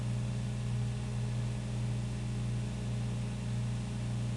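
A steady low hum with a faint hiss underneath, unchanging throughout.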